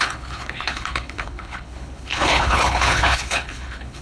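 Small clicks and crinkles of a plastic false-eyelash tray being handled, then a louder rustling about two seconds in as the person gets up from the seat.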